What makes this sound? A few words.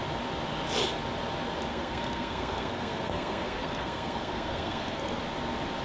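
fan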